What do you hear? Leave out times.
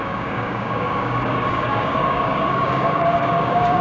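Electric regional train pulling out along the near platform track, its running noise carrying a steady whine.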